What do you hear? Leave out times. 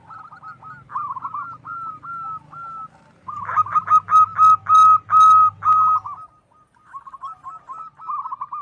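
Zebra dove (perkutut) singing: a near-continuous run of fast, stuttering coos.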